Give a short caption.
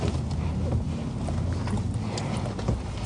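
Steady low engine hum from a car idling close alongside, heard from inside a parked car whose own engine is off, with a few faint clicks over it.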